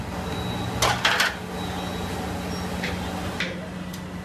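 A metal ladle knocking against a large aluminium cooking pot: three sharp clinks in quick succession about a second in and two fainter ones around three seconds, over a steady low hum.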